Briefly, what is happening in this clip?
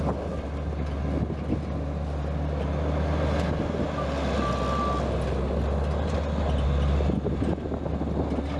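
1999 Case 75XT skid steer's four-cylinder diesel engine running steadily, with scattered knocks as the machine works.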